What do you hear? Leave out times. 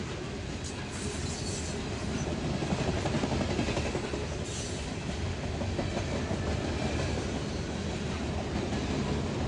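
Loaded coal gondolas of a freight train rolling past close by. The steel wheels rumble and clack steadily over the rail joints, with brief high-pitched wheel squeals a few times.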